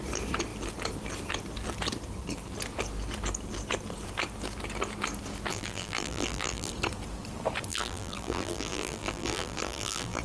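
A person chewing food close to the microphone, with many small sharp clicks and crunches from the mouth.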